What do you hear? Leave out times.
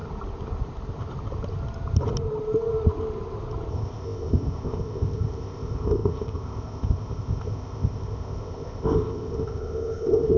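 Short-finned pilot whales calling underwater: many short calls that bend up and down in pitch, heard muffled through the water.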